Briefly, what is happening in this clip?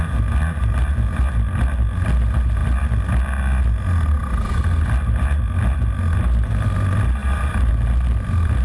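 Rotax Mini Max 125cc two-stroke kart engine at racing speed, heard onboard, running loud with its pitch rising and falling as the driver comes on and off the throttle through the corners. Other karts run close ahead.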